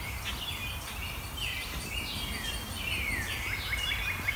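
Wild birds singing: several falling whistled phrases and trills, then near the end a quick run of short repeated notes, over a faint low rumble.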